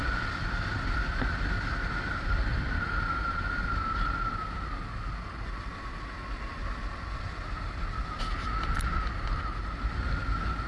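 Motorcycle being ridden at a steady cruise: low engine and road rumble with wind rush on the microphone. A steady high whine drifts slightly in pitch, and there is one sharp click about nine seconds in.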